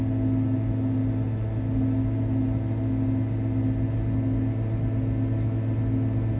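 Piaggio Ape 50's 50cc single-cylinder two-stroke engine droning steadily under way at a constant pace, with no change in revs.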